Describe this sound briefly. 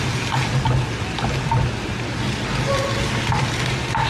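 Cauliflower florets sizzling in hot oil in a kadai while being tossed and stirred with a wooden spatula.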